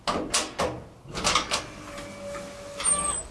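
Elevator car doors opening after the door button is pressed: several knocks and clunks from the door mechanism, a short steady hum, then more clunks with a brief high squeal near the end as the sliding doors part.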